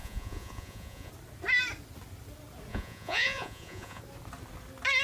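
Bengal cat giving three short meows, a second or two apart, each rising and falling in pitch. It is stroked while sexually aroused; the uploader says any touch in that state makes him cry in this odd way.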